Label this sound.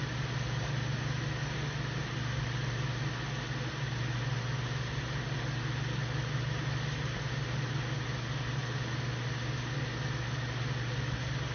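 pencil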